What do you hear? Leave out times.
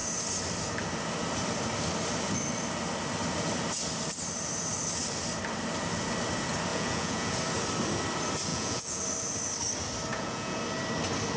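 Automated engine-valve inspection machines running.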